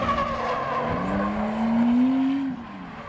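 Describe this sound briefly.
Drift cars sliding through corners: engines revving up and down hard, with three long stretches of loud tyre squeal as the rear tyres break loose and smoke.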